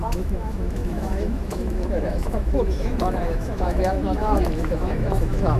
bochum, schauspielhaus, audience arriving
in front of the "kammerspiele" (i. e. the intimate theatre of the bochum schauspielhaus).
recorded june 23rd, 2008 before the evening show.
project: "hasenbrot - a private sound diary"